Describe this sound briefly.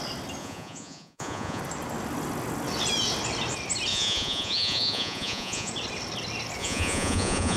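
Outdoor marsh ambience with birds chirping.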